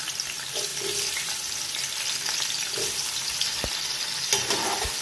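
Sliced onions sizzling in hot oil, just added to the pot to fry: a steady frying hiss with a few faint clicks.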